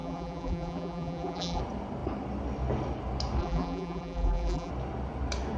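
A metal spoon clicking faintly against a ceramic mug while eating, a handful of short sharp clicks about a second apart over quiet room tone.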